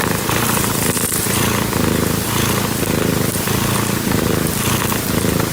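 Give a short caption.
Domestic cat purring softly and steadily while being massaged, a sign of contentment, with occasional faint rustles of its fur being rubbed.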